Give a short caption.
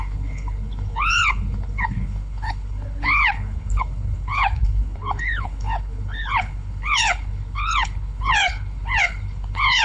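Newborn kittens mewing.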